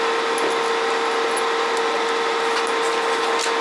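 Steady electrical hum and whir of a radio test bench, with a few faint clicks of a microphone being handled and swapped.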